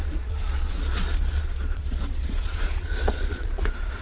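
Steady low rumble of wind buffeting the microphone, with scattered knocks and rustles.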